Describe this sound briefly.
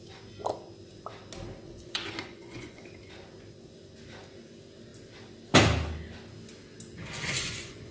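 Aluminium kadai being handled on a gas stove: a few light clicks.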